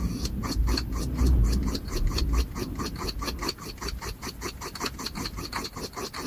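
Knife blade scraping on a whetstone in quick, even back-and-forth strokes, several a second, while the edge is sharpened.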